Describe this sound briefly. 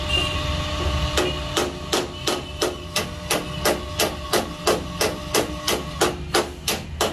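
Small steel body hammer tapping a dent out of a car's sheet-metal panel.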